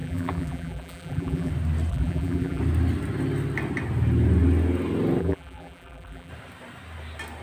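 A low engine-like rumble builds over a few seconds and cuts off suddenly about five and a half seconds in, leaving a fainter low hum.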